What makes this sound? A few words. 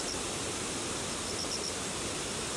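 insect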